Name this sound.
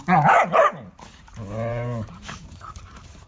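dog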